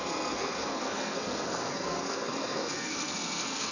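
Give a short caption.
Small electric motor and gearbox of an RC4WD Trail Finder 2 scale crawler whining as it drives, with its tyres crunching over dirt, twigs and gravel.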